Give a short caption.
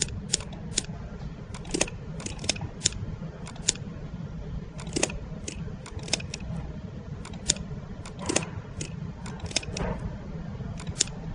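Computer mouse clicking.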